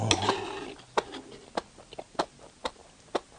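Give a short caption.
Close-miked eating of enoki mushrooms in a fiery chilli sauce.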